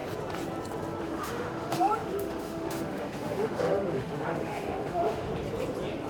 Alexanderplatz - subway, steps
Berlin, Alexanderplatz, sunday evening, subway U5/U2, stairs and steps
Berlin, Germany, December 2009